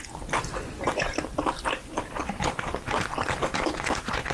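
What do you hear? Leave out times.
Close-miked biting and chewing of a plump sausage: a dense run of irregular wet mouth clicks and crunches.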